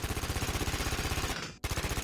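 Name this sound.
rifle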